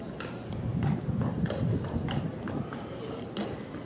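A carriage horse's hooves clip-clopping on paved ground as it walks, pulling a carriage. A louder low rumble builds about a second in and eases off after a couple of seconds.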